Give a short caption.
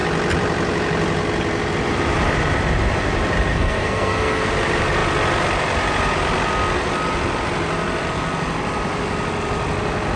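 Piston engines of Curtiss warbirds, P-40 Warhawks and P-36 Hawks, running steadily.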